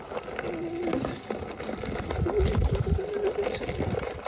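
Gotway electric unicycle's hub motor whining steadily while riding a dirt trail, its pitch wavering slightly with speed. Sharp clicks and rattles from bumps, and a brief low rumble about two and a half seconds in.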